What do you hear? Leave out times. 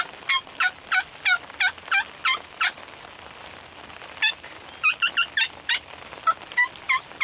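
Wild turkey calling.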